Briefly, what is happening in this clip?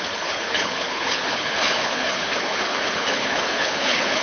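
British Rail Class 50 diesel-electric locomotive 50035 pulling away under power as it passes close by, its English Electric 16-cylinder engine running with the clatter of wheels over the rails.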